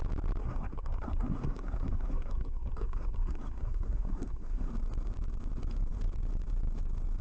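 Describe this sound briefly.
Steady low rumble of a car driving, road and engine noise heard inside the cabin, with faint scattered ticks and rattles.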